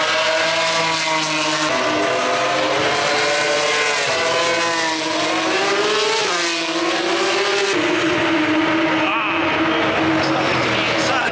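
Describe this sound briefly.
Formula 3 race cars' V6 engines running at high revs along the circuit, several cars one after another, their engine notes rising and falling as each one passes.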